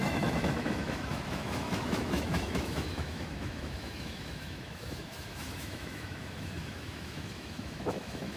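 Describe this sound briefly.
Freight cars rolling past close by.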